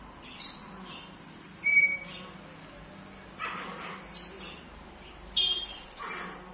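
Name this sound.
parrot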